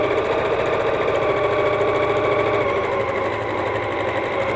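Janome electric sewing machine running steadily at constant speed, stitching a seam to join two pieces of fabric.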